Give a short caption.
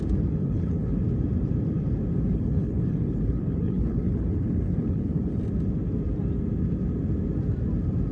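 Steady cabin noise of an Airbus A320 airliner in flight: a constant low rumble of engines and airflow, with a faint steady whine above it.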